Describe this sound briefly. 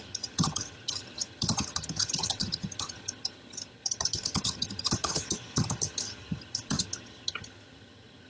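Typing on a computer keyboard.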